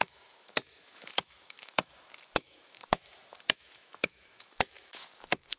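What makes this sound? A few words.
axe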